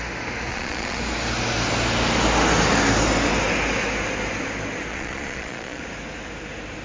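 A road vehicle passing by, growing louder to a peak about two and a half seconds in and then fading away.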